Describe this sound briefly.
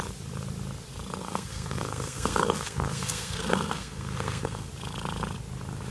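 Domestic cat purring close up, a steady low purr that pulses throughout.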